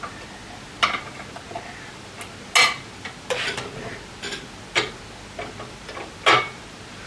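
Gear train of a reproduction Antikythera mechanism being cranked by hand: scattered clicks and knocks, a second or so apart and irregular, the loudest about three seconds in. The mechanism runs poorly, its sun and moon dials not turning properly.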